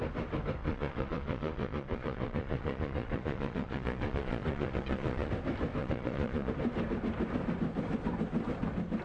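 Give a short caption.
A steam-hauled goods train running past, the wheels of its wagons clattering steadily and rapidly over the rail joints.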